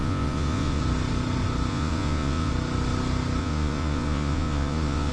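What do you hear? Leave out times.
An engine running steadily at constant speed, with a fast, even pulsing low hum that does not change throughout.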